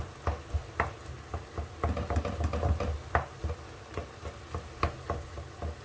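Wooden spoon scraping and knocking against a nonstick frying pan as cooked ground beef is stirred: irregular strokes a few times a second over a faint steady sizzle. The stirring stops near the end.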